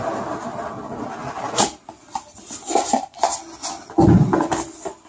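Cardboard packaging box being opened: a steady papery rubbing as the tray slides out of its lid, then a few light taps and a dull thump about four seconds in as the box is set down.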